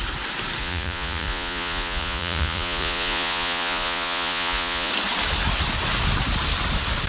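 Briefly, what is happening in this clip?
Shallow stream water running and splashing down narrow channels in rock, a steady rushing trickle.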